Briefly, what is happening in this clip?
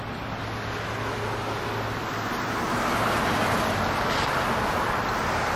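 Street traffic: vehicles passing in slow swells that rise and fade several times, over a steady low hum.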